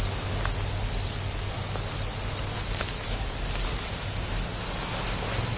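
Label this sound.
cricket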